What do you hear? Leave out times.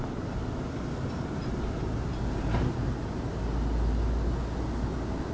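Steady rush of flowing river water.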